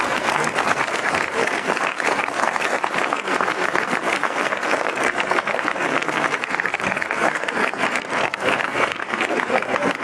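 Audience applauding steadily, many hands clapping at once, with voices from the crowd mixed in.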